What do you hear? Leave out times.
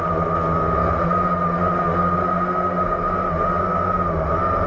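Blade 350 QX quadcopter's four electric motors and propellers in flight, heard up close from on board as a loud, steady high whine with a lower hum. The pitch wavers slightly as the throttle shifts.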